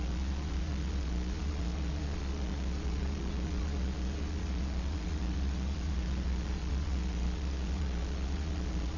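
Steady electrical hum with even hiss: the background noise of an old film soundtrack, with no other sound.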